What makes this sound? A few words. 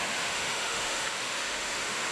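waterfall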